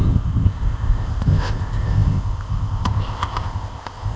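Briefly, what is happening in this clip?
Wind buffeting an outdoor camera microphone: a steady low rumble, with a few faint clicks from handling gear.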